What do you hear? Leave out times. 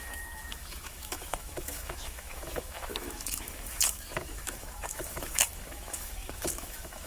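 Eating rice and curry by hand: fingers mixing and squishing rice against a steel plate, with irregular wet mouth clicks and chewing.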